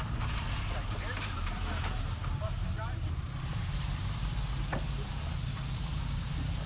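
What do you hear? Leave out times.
Suzuki Samurai engine running at low revs as the 4x4 crawls over boulders, with a few short revs. Now and then tyres or underbody knock on the rock.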